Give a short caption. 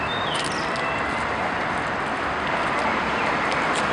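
Steady outdoor background hiss and rumble that grows slightly louder, with a few faint bird chirps and scattered light clicks.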